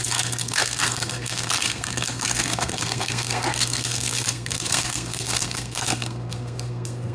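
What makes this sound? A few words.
foil wrapper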